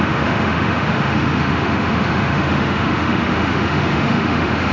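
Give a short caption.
Diesel engine of an Eicher 555 tractor running steadily, with a few brief knocks along the way.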